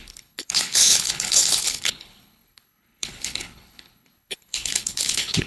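Foil wrapper of a Topps Update Series baseball card pack being torn open and peeled back, crinkling in three bursts: about a second in, midway through, and near the end.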